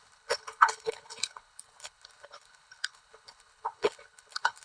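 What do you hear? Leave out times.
Small nylon standoffs being fitted onto nylon screws through a cardboard Pringles can: scattered light clicks, taps and handling noise.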